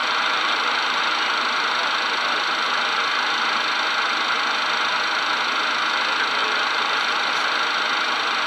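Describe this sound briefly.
Steady cockpit noise of a Cessna Citation twin-turbofan business jet on approach: a constant rush of airflow with a thin high engine whine, unchanging throughout.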